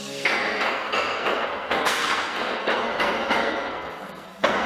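Loud, rapid banging and knocking. It cuts in sharply about half a second in, fades gradually, then bursts in again just before the end.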